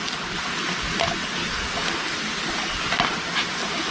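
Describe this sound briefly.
A frying pan clacking against the metal grate of a portable gas camp stove.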